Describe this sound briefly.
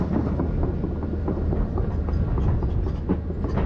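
Volvo excavator's diesel engine running steadily under load, with repeated clanks, knocks and cracks as it rakes up uprooted citrus trees.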